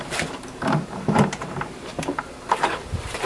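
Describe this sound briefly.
Footsteps with scattered knocks, clicks and scuffs of things underfoot, ending in a louder thump.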